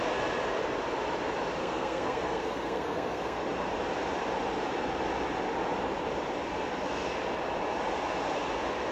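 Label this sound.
airplane engine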